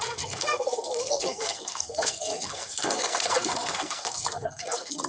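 Racing pigeons cooing in their loft, low wavering coos over scattered clicks and scuffles.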